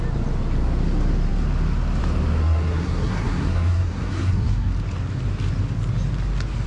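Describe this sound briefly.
Street traffic.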